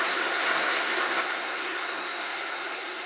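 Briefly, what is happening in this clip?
Steady hiss and buzz of a TIG welding arc laying a root pass on an SA 335 (P11) steel pipe.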